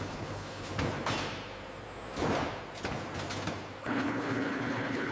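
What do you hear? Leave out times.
Processing-line machinery clatters with scattered clicks, knocks and a couple of whooshes.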